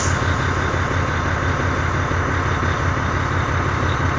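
2006 Volvo truck's diesel engine idling steadily, heard from inside the cab, with a brief hiss at the very start. With the cruise set, the engine keeps running now that the coolant reservoir has been topped up over the low-water switch.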